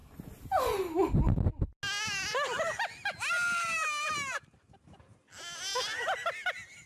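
Young goat bleating: two long, wavering bleats about two seconds in, then a shorter call near the end. Before them comes a short falling cry and a loud low rumble, the loudest moment.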